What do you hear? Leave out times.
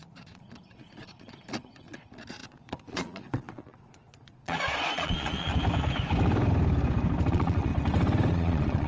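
ATV engine being started.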